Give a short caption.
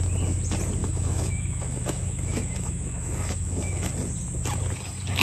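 Cattle grazing and moving in grass: a Jersey cow tearing and chewing grass and a calf's hooves stepping through it, heard as scattered short crunches and rustles over a steady low hum.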